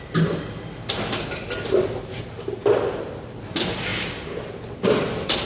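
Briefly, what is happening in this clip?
Steel clamp parts knocking and clinking together as they are handled and fitted by hand on a workbench.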